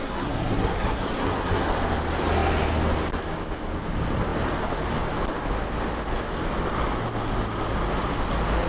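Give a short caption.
Steady wind noise rushing over the microphone of a riding motorcycle, with the low hum of its engine underneath.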